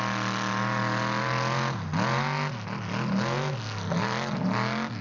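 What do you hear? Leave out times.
Mega truck engines revving hard again and again, their pitch climbing and falling with each burst of throttle as the trucks power through deep mud.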